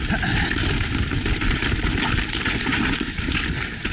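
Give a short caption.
Yeti mountain bike ridden fast down a dry, loose dirt singletrack: a steady rush of tyre and wind noise, broken by frequent sharp clatters and knocks as the bike goes over bumps and roots.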